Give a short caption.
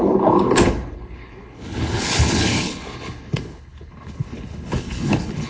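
Handling noise as the rear seat of an MGC GT is taken out: rustling and scraping of the seat's vinyl and backing board against the car's interior.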